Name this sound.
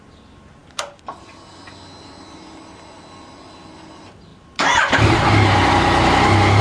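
motorcycle engine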